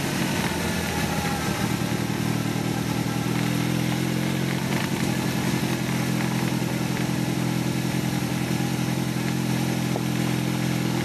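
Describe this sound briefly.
Motorcycle engine running steadily under way.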